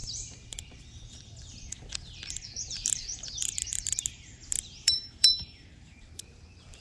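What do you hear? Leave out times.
Songbirds singing: many quick, overlapping falling chirps, with scattered sharp clicks.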